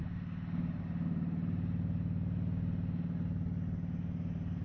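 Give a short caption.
Craftsman GT6000 garden tractor's engine running steadily as the tractor drives and pushes snow with its front plow blade.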